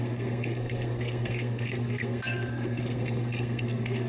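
A metal fork stirring and scraping a sticky seasoning sauce around a ceramic bowl: quick light clicks and scrapes, with one sharper ringing clink of the fork on the bowl about two and a half seconds in, over a steady low hum.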